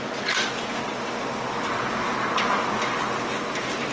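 Sharp click about half a second in, then a fainter click and light scraping, as a metal PCIe slot cover is fitted into the rear of a PC case.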